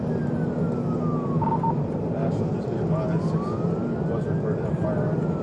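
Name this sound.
police siren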